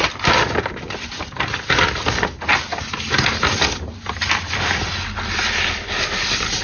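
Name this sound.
paper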